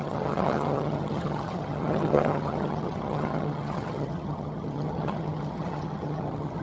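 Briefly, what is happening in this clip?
Steady low drone of a passing general cargo ship, heard across the water under wind noise on the microphone and the wash of waves.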